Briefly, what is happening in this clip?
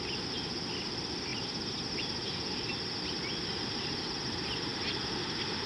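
Steady, high-pitched insect drone over a low, even outdoor noise.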